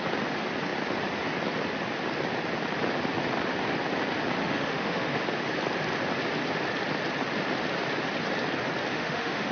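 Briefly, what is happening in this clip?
Heavy rain falling steadily, a dense, even hiss of drops that neither builds nor fades.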